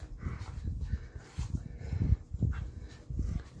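A small dog making low, grumbling play noises in short, irregular bursts while it wrestles with a man's hand on a bed.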